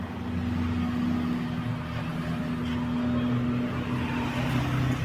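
A steady, low engine-like drone with a few held tones whose pitch shifts slightly about three and a half seconds in.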